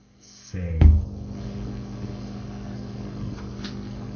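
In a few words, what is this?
hum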